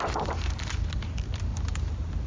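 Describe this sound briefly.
Pages of a large paper picture book being turned by hand.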